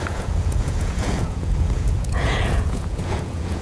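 Two soft puffs of breath blown gently onto a butterfly's abdomen to make it open its wings, about a second in and again a second later, over a faint low rumble.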